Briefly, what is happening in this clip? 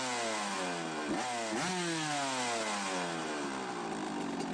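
1998 Yamaha YZ125's single-cylinder two-stroke engine with an aftermarket exhaust, idling after a cold start.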